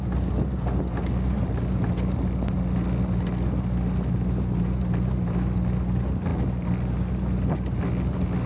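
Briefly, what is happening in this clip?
WWII-era military jeep's four-cylinder engine running on a dirt track, heard from aboard, with occasional knocks and rattles from the body over bumps.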